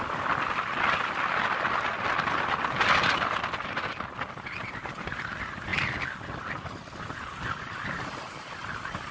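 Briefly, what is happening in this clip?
Ride noise from a moving motorbike.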